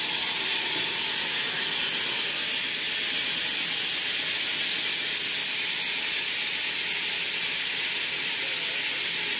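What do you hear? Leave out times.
Sawmill running with a steady hissing noise.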